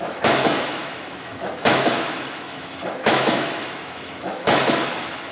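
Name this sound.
pile driver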